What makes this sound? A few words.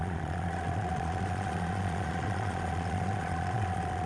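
boat engine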